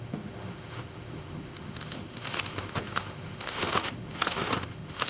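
Bible pages being leafed through at the lectern microphone, a run of short papery rustles starting about two seconds in and growing louder as he searches for the passage.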